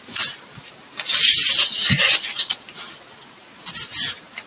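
Origami paper rustling and sliding under fingers as it is folded to the centre line and creased: a longer stretch of soft rustling about a second in and a shorter one near the end.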